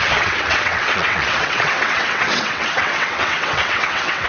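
Audience applauding, a dense steady clapping that thins slightly near the end.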